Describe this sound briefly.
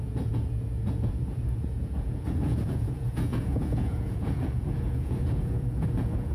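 Yoro Railway electric train running, heard from behind the driver's cab: a steady low rumble with scattered clacks of the wheels over rail joints.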